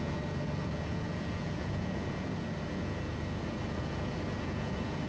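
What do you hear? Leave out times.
Heavy forklift's diesel engine running steadily, heard from inside the cab, with a steady high whine over it.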